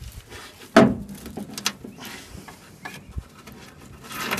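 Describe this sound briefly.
Pliers and metal parts clicking and knocking against the steel front body of a 1966 VW Beetle as its wiring is taken out.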